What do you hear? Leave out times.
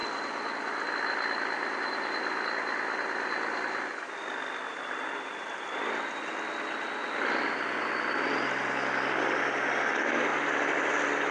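Boat diesel engine running, with a high whine over the engine note.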